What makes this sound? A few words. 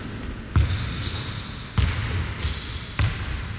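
basketball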